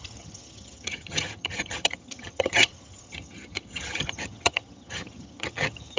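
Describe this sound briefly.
Hand-held folding saw cutting into a branch: rough scraping strokes of the toothed blade through the wood, with many sharp clicks and knocks and a few louder knocks later on.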